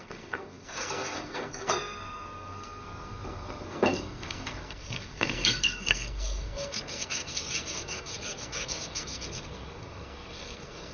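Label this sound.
table saw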